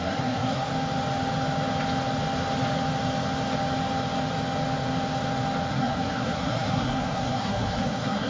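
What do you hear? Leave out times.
John Deere T670i combine harvester running steadily while unloading grain through its auger: a constant machine drone with a steady high whine over it.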